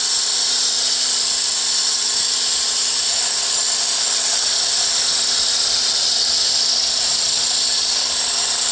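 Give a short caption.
Electric hand blender with a whisk attachment running steadily, whisking pancake batter in a plastic bowl: a constant motor whine that holds one pitch throughout.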